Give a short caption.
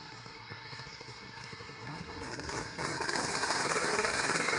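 Snowmobile engine running steadily.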